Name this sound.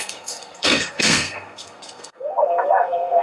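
baby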